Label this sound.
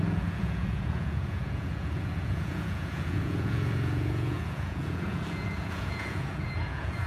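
background noise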